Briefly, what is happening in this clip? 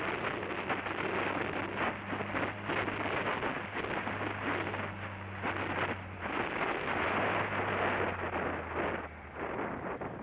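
Wind rushing over the microphone of a camera on a moving motorcycle, with the engine's steady low drone underneath.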